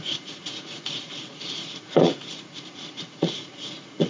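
Small paintbrush dabbing and stroking paint onto a carved wooden figure: soft, light scratchy strokes, a few each second.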